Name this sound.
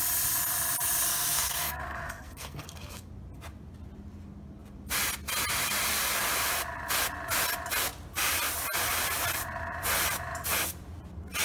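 airbrush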